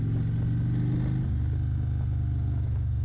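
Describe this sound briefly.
Indian motorcycle's V-twin engine running under way, heard from the rider's seat.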